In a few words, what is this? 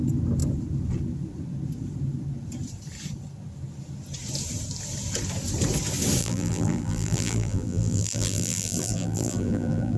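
car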